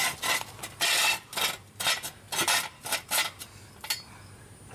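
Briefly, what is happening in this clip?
Hydraulic floor jack being pumped by its handle to lift a car: a quick series of rasping, slightly squeaky strokes.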